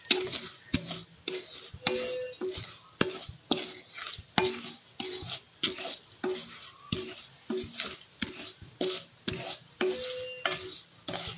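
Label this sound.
stirring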